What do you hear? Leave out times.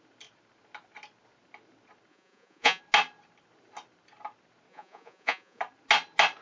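A mallet repeatedly tapping a metal punch against a seized part of a vintage sewing machine to drive it loose.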